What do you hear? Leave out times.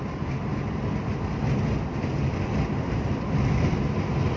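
Steady road noise inside a car's cabin while cruising on an expressway: low tyre rumble on the pavement with wind and engine hum, holding an even level throughout.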